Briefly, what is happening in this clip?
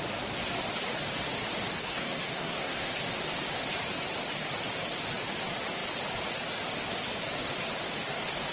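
Hail and heavy rain coming down in a dense, steady hiss.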